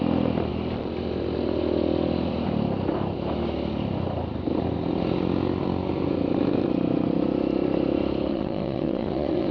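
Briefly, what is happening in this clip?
Honda CRF150 trail bike's single-cylinder engine running under way.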